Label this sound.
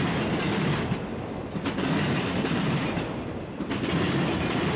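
freight train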